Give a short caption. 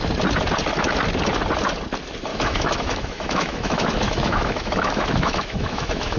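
Riding noise of a bicycle on a rough road surface: tyre rumble with a continual clatter of small rattles and knocks from the bike.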